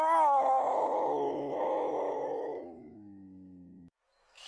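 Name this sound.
jackal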